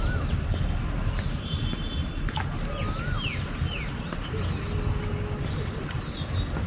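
Several birds calling, with short arching whistled calls repeating about once a second over a steady low rumble.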